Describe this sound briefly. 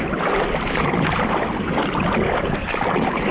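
Sea water sloshing and splashing against a camera held at the surface, a steady run of small splashes and gurgles as swells lift it.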